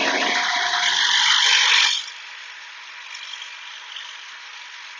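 Steel chisel being ground on a Shopsmith-driven grinding wheel, its bevel still being worked down to meet the back. For about two seconds the steel rasps loudly against the stone, then it turns quieter and steady to the end.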